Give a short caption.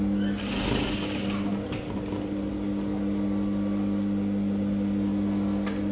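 Industrial sewing machine's electric motor humming steadily while running.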